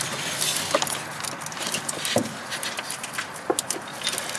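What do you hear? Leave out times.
Hands working a replacement alternator into its mounting bracket in a car's engine bay: scattered light metal clicks and knocks with rustling of the plastic wiring looms.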